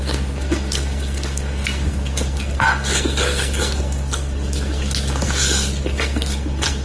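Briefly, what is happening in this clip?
Close-up mouth sounds of a person biting and chewing tender braised beef knuckle meat off the bone: irregular wet smacks and squelches. A steady low hum runs underneath.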